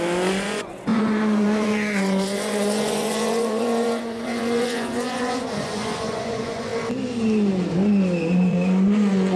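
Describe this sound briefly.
Rally car engine revving hard on a stage, its pitch climbing and dropping again and again through gear changes and lifts for corners.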